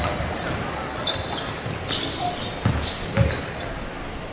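A ball thumping on a hard indoor court a few times during play, with sneakers squeaking sharply and repeatedly on the floor.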